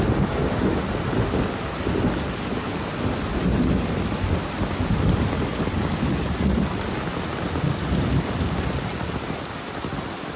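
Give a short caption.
Heavy rain pouring steadily.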